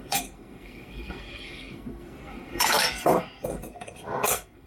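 Spoon clinking and knocking against a glass jar and a mixing bowl while cake batter is mixed: one clink shortly after the start, a quick cluster of knocks about three seconds in, and another near the end.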